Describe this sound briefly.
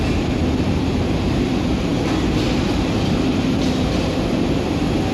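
Steady low rumble with a faint hum: airport apron and aircraft ground noise.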